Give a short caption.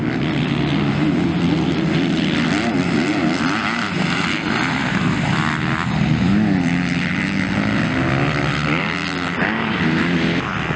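Motocross bikes racing past. Their engines rev hard, with the pitch climbing and falling again and again as the riders accelerate, shift and back off.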